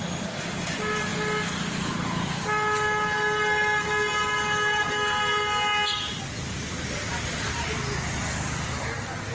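A horn-like blown note on one steady pitch sounds briefly about half a second in, then is held for about three and a half seconds, over the chatter of a crowd.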